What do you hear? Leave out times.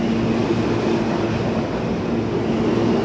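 R160A-2 New York subway train accelerating out of an underground station. Its electric traction motors whine, with a tone that steps up in pitch as it gathers speed, over the rumble of steel wheels on the rails.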